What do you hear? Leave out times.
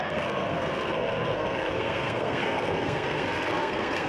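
Lockheed Martin F-35B's F135 jet engine and shaft-driven lift fan running loud and steady as the jet hovers in STOVL mode.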